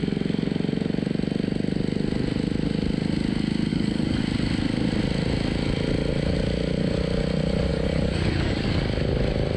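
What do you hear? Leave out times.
Royal Enfield Classic 500's single-cylinder engine, fitted with a 535cc big-bore kit and an aftermarket exhaust, running at low road speed, its pitch rising and falling several times.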